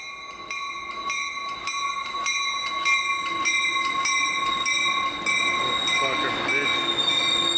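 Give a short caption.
A Trinity Railway Express bilevel commuter train passes along a station platform with a steady high-pitched wheel squeal.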